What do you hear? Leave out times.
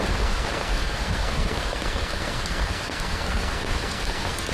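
Heavy tropical monsoon rain pouring steadily, a dense hiss of drops with many small close patters.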